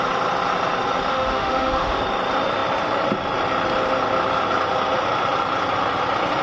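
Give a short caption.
Engine of a large boat-handling forklift running steadily as it carries a boat on a cradle.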